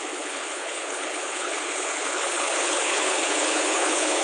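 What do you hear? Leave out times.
Nissan X-Trail's QR20 2.0-litre four-cylinder engine idling steadily on a test run after a top overhaul.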